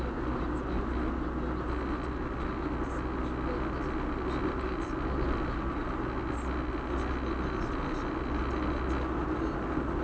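Steady road and engine noise heard inside a moving car's cabin, an even low rumble and tyre hum with no change in speed.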